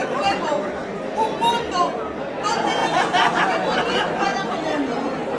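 A woman's voice speaking into a stage microphone, amplified.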